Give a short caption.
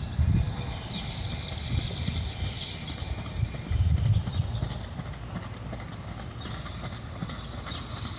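Horse's hooves trotting on a sand arena.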